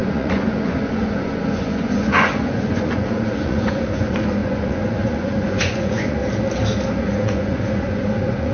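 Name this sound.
kitchen utensils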